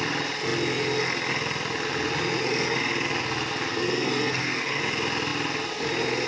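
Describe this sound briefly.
Handheld electric mixer running at high speed, its beaters whipping cream in a bowl as the cream thickens.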